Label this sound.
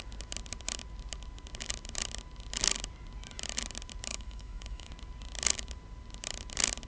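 computer mouse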